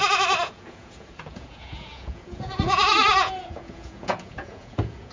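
Young goats bleating twice, each a loud wavering cry, the second one longer, followed by a few sharp knocks.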